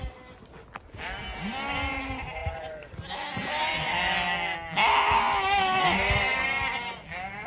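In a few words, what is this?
sheep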